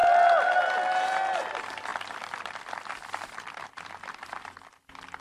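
Outdoor crowd cheering with whoops and applauding; the cheering stops about one and a half seconds in and the clapping thins out and fades away over the next few seconds.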